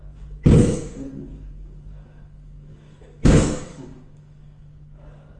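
Two bare-foot kicks landing on a padded Blitz kick shield, each a sharp smack that rings on briefly in the room, nearly three seconds apart.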